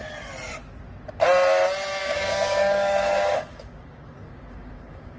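Handheld battery-powered plastic-strapping tool running its motor on a bale strap: a short whine falling in pitch as it pulls the strap tight, then about a second later a louder, steady whine lasting about two seconds as it seals the strap.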